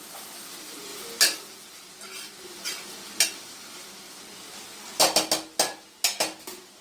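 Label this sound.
stirring pot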